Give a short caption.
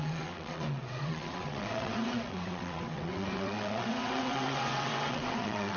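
Classic Mini race car's A-series engine, heard from inside the cabin, revving hard and pulling through the gears.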